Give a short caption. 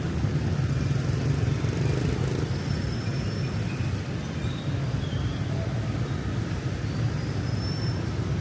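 Steady city street traffic noise: the engines and tyres of passing vehicles run together without a break.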